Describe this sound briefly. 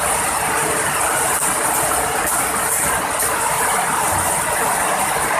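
Steady rush of a shallow river running over rocky rapids.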